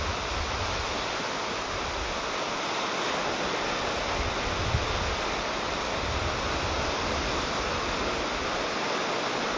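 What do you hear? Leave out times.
Small sea waves breaking and washing onto a rocky sand beach: a steady rush of surf with uneven low rumbles.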